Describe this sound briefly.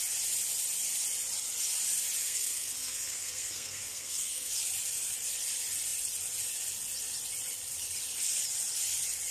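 Diced tomatoes, peppers and onion sizzling in oil in a frying pan, a high hiss that slowly fades.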